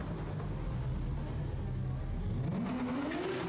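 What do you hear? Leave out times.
Lamborghini Aventador's V12 engine running at low revs.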